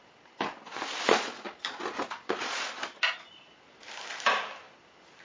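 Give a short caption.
Clear plastic packaging crinkling and the wire cage parts rattling against the plastic tray as they are unpacked by hand, in three irregular bursts of handling noise.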